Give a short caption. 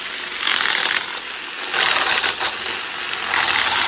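Cordless drill enlarging a hole in a steel pipe fitting clamped in a vise with a larger twist bit, the bit grinding and chattering through the metal. The noise swells and eases in uneven spurts as the drill is pushed and let off.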